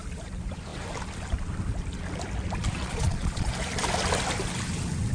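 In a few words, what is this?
rushing water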